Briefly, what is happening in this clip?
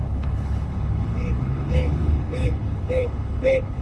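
A man's voice imitating a car's reversing-sensor beeps.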